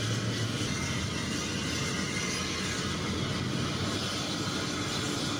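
Hino bus engine and exhaust running under load with a steady, loud low drone, heard from inside a car following close behind, mixed with road noise.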